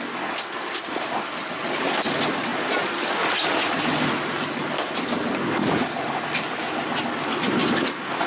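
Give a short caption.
Wind and sea noise aboard a fishing boat: a steady rush of wind and water against the hull, broken by a few short sharp knocks.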